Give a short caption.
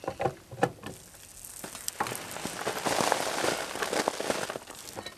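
Loose bulk garden soil sliding off a cargo unloader's dragsheet and pouring into a steel tractor loader bucket, a crumbly rushing that swells and fades in surges, with scattered sharp clicks and knocks.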